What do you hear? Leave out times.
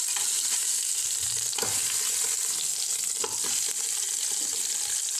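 Beef shank pieces searing in hot oil in a metal pot: a steady sizzle, with a few light clicks of metal tongs against the pot as the meat is turned.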